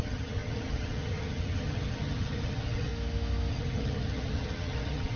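Freightliner semi-truck's diesel engine running, heard from inside the cab: a steady low rumble with a constant hum over it.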